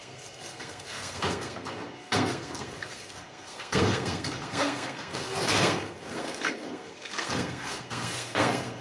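Thin sheet-metal top panel of a Newmac wood stove being lifted and shifted around the flue pipe: scraping metal with several sharp clunks, the loudest about five and a half seconds in.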